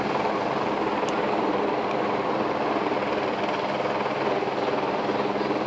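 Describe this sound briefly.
A loud, steady engine drone with a low hum.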